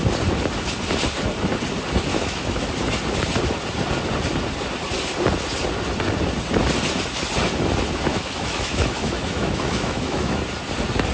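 Passenger train running fast along the track, heard from aboard: a steady rush of wind and rolling wheel noise with occasional knocks from the wheels on the rails.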